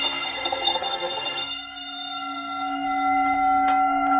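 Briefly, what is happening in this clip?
Gentex GB10-24 10-inch vibrating fire alarm bell ringing in alarm, set off by a smoke detector.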